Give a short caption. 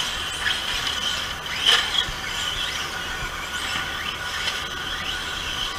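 Radio-controlled cars running on a dirt track, heard faintly: a thin motor whine that rises and falls, with a few light knocks.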